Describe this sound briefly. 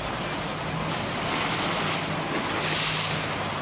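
Wind and water rushing past a motorboat under way, with its engine running at a steady pitch.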